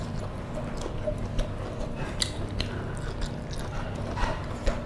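Close-miked chewing and wet mouth sounds of a person eating a rice and fried-food meal by hand, with scattered small clicks and crackles over a steady low hum.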